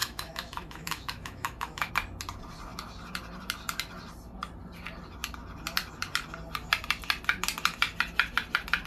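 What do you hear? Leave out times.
Metal spoon clinking against a small ramekin while stirring dipping sauce.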